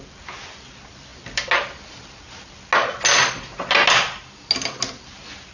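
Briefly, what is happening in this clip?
A series of sharp metal-on-metal clinks and knocks, a few of them bright and ringing, around the chuck and toolpost of an Optimum D180 x 300 mini lathe.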